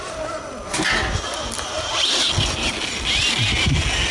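A radio-controlled scale rock crawler working over a rusted car body and a wooden plank ramp: a sharp knock about a second in, then scraping and clatter with short rising whines of its electric motor.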